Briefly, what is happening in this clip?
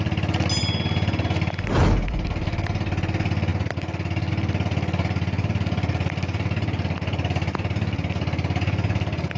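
Small engine of a motorized outrigger fishing boat running steadily under way.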